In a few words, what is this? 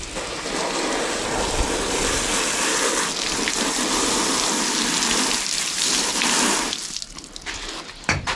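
garden hose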